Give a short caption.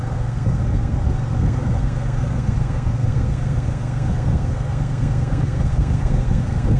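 Triumph Bonneville T120 parallel-twin engine running steadily while the motorcycle is ridden at a constant speed.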